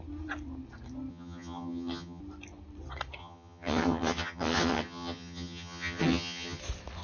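Yorkshire terrier mother licking and chewing at her newborn puppy: wet, crunchy mouth noises in a few short bursts about halfway through, with one sharp louder snap near the end.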